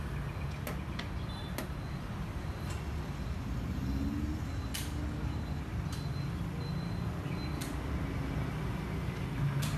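Steady rumble of street traffic, with a few sharp clicks from the xiangqi game: a piece set down on the wooden board and the chess clock being pressed.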